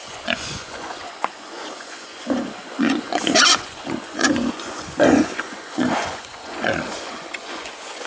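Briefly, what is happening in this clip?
A group of young pigs grunting and squealing.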